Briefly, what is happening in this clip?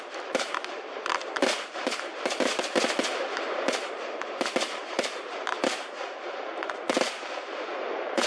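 Fireworks display.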